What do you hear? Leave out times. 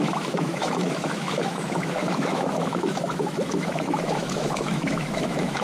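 Kayak paddle dipping and splashing in calm water, stroke after stroke, with drips and small irregular splashes between the strokes.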